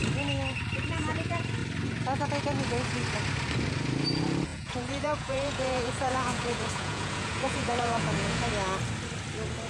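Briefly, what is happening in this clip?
People talking over street traffic, with a vehicle engine idling steadily.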